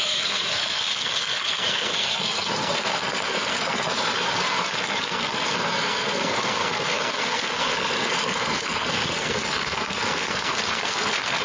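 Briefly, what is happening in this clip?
Power Wheels Barbie Jeep Wrangler ride-on toy driving over dirt: a steady, loud grinding of its hard plastic wheels on the gravelly ground over the whine of its electric drive.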